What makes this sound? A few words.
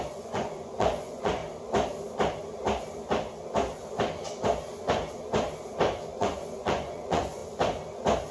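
treadmill footsteps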